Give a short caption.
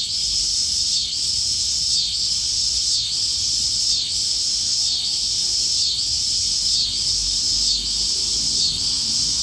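Cicada singing.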